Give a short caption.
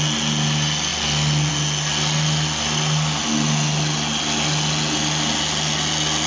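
Handheld electric car polisher with a foam pad running steadily on a car bonnet's paintwork, a constant motor hum with a hiss above it, as light scratches in the paint are polished out.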